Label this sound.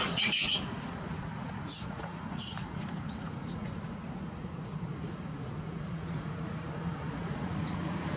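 animal calls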